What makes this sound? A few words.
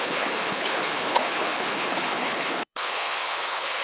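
ambient noise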